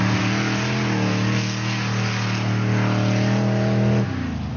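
Off-road drag trucks racing at full throttle down a sand strip, engines held at a steady high pitch with a hiss of spinning tyres and thrown sand. The engines let off sharply about four seconds in, at the end of the 200 ft run.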